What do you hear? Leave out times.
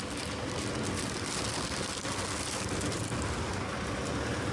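Suburban street ambience: a steady hum of distant traffic that grows a little louder.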